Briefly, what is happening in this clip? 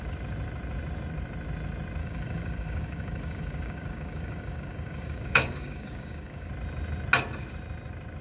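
Diesel engine of an Escorts Hydra 14 pick-and-carry crane running steadily.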